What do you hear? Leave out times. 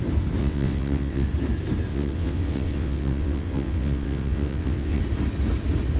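Freight train cars rolling past close by: a steady heavy rumble of wheels on rail.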